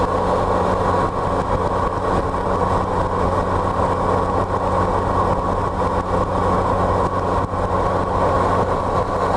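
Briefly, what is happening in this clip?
A car driving at a steady speed: an even engine drone that holds its pitch, under road and tyre noise.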